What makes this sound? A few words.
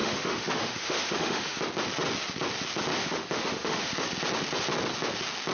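fireworks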